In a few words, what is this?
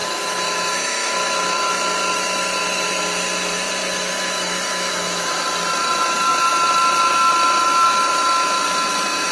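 electric motor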